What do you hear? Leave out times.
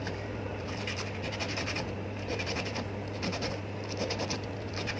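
A small metal part of a pneumatic chipping hammer rubbed back and forth by hand on a sheet of sandpaper laid flat on a metal bench.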